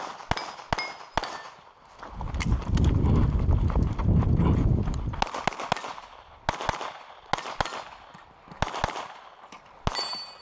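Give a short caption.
Rapid semi-automatic pistol fire on a practical shooting stage: quick strings of shots in pairs and runs.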